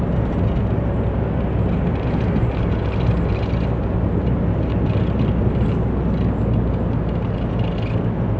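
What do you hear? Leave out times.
Steady low engine drone and road noise heard from inside a moving vehicle.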